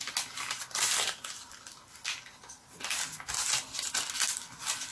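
Pattern paper rustling and crinkling faintly in short, scattered bursts as hands fold it and smooth it flat into pintuck pleats, with a brief pause midway.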